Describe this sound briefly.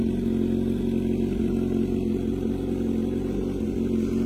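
MV Agusta Brutale 1000 RR's inline-four engine idling steadily through an Arrow aftermarket exhaust.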